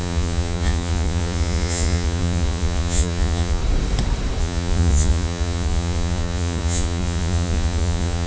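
Computer mouse clicks, about eight of them at irregular spacing, each short and sharp, over a steady low background rumble.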